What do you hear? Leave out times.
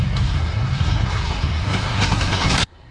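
Diesel passenger train approaching and passing close: a low engine rumble grows louder.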